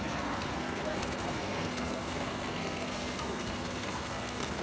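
Small decorative rock-style tabletop fountain: a thin sheet of water spilling from a spout and splashing steadily into the basin below.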